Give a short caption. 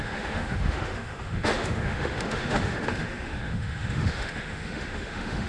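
Mountain bike rolling fast down a dirt trail: tyres rumbling and crunching over dirt, with the bike rattling and knocking over bumps throughout.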